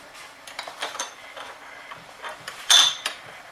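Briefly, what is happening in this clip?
Toy dishes and utensils from a children's play kitchen set clicking and clattering as they are handled, in a run of short, uneven knocks.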